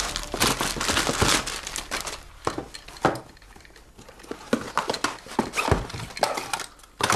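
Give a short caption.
A cardboard parcel being opened with a utility knife: tape and cardboard cut and torn, with packaging crumpling and rustling in irregular bursts and a few knocks on the table.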